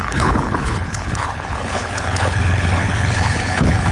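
A truck's rear passenger door latch clicking loudly as the door is pulled open near the end, over a steady low background rumble.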